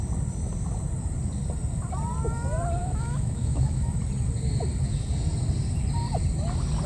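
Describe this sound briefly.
Baby macaques calling for their mother.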